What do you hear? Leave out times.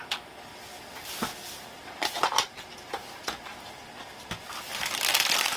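Cookware being handled on a portable butane camp stove.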